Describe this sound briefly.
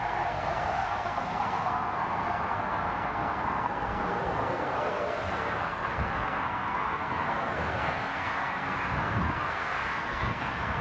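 Airbus A330's twin turbofan engines, a steady jet roar during the landing rollout.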